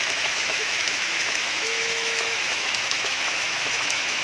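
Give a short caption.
Steady, even hiss of outdoor background noise.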